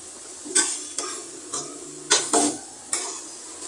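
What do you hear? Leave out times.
Metal ladle stirring cauliflower and potato pieces in a metal pot, scraping and clinking against the pot at irregular moments, over a steady sizzle of frying.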